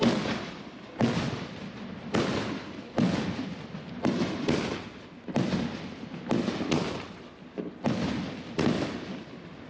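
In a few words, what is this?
firework cake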